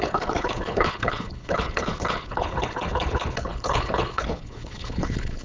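A baseball-bat hit sample played from a keyboard sampler: a quick, irregular run of short knocks.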